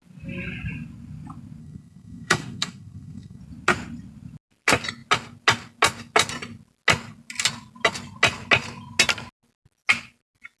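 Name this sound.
machete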